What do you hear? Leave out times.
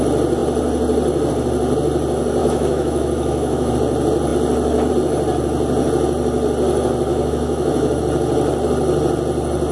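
Fishing boat's inboard engine running steadily under way.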